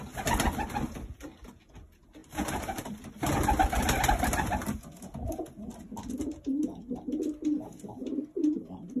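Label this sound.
pigeon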